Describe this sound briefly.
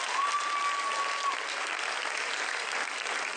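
An audience applauding with dense, steady clapping.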